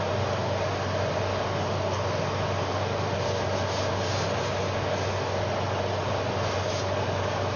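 Steady low hum of background room noise, with a few faint brushing strokes of hands smoothing a sheet of paper flat onto another from about three to six and a half seconds in.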